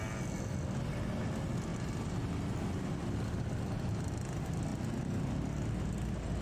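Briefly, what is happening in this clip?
Busy motorcycle and scooter traffic: many small engines running and passing together in a steady mixed drone with a low rumble.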